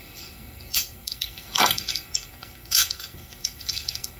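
Small plastic clicks from a hand-held plastic transforming robot figure as its parts are handled and tabbed together: three sharper clicks about a second apart, with fainter ticks between.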